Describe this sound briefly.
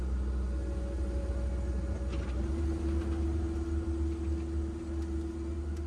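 Engine of a land-clearing machine running steadily under load.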